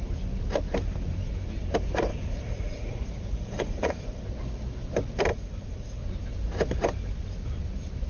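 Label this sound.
button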